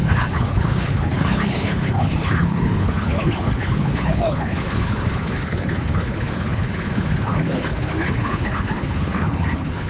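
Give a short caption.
Steady rumble of truck engines and street traffic with scattered voices.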